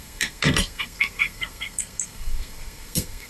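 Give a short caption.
Small, irregular clicks and taps of metal tweezers and tiny screws against a disassembled phone's frame and a silicone repair mat, some clicks trailing into quick faint rattling ticks.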